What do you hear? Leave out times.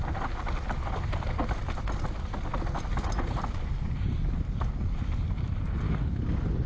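Wind buffeting the action camera's microphone as a mountain bike rides down a dirt and gravel trail, with tyres crunching over loose stones and the bike rattling over bumps.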